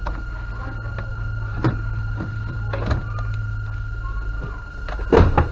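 Steady low electrical hum with a thin steady high tone over it, broken by a few knocks and bumps; the loudest comes about five and a half seconds in.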